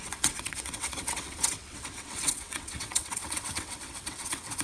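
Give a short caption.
Scattered light clicks and taps of plastic on metal as a red emergency-stop push button is fitted into a thin aluminium switch panel by hand.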